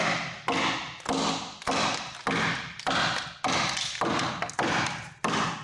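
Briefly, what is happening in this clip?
Council Tool pack axe with a 2 lb head chopping into a squared timber beam.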